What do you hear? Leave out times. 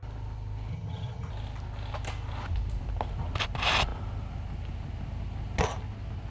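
Airsoft gunfire.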